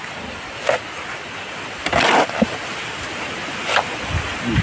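Steel shovel scooping wet cement mix off a concrete floor: one gritty scrape about two seconds in, with a short sharp knock about a second in and another near the end.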